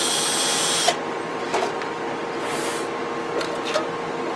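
A small power tool whirs in one loud burst of about a second, then stops. After it come a brief high hiss and a few light clicks as a CB radio chassis is handled on the bench.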